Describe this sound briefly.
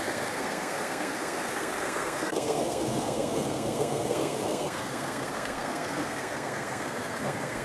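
A small waterfall and a shallow stream running over rocks and boulders: a steady rush and splash of water.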